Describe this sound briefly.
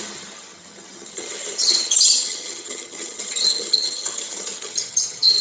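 Experimental sound performance.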